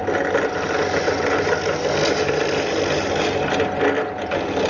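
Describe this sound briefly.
Drill press running and boring holes through plywood, with a steady motor hum under the cutting noise.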